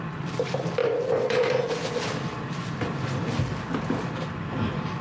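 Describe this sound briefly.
Dishes and cutlery clinking: a few light clicks.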